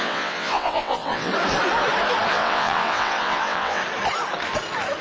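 Studio audience laughing, a burst about half a second in that swells into sustained laughter from the crowd.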